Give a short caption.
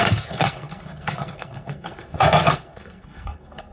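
Plastic ball-track cat toy clacking and rattling as a cat paws at the ball in its circular track.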